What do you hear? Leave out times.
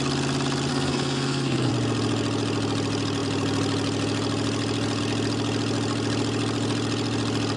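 305 small-block Chevy V8 in a 1963 Allis-Chalmers front end loader cold-starting after sitting all winter, running only on fuel primed into the carburetor.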